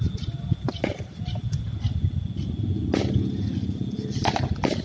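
Sharp knocks of a cricket bat striking hand-thrown balls in batting practice on a concrete net pitch, about five in all, the loudest near the start, about three seconds in and about four and a half seconds in.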